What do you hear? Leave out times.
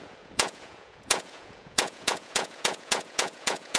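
Romanian CGR AK-47 semi-automatic rifle firing 7.62×39 rounds. Three shots come well apart.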